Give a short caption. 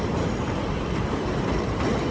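CTA 5000-series 'L' train pulling into an elevated station.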